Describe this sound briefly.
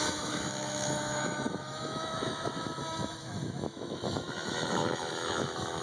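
SAB Goblin 700 electric RC helicopter spooling up and flying.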